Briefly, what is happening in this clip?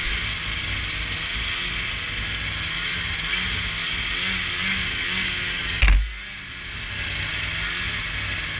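Ski-Doo MXZ 670 snowmobile's two-stroke engine running steadily while riding, with a mechanical clatter from the machine under way.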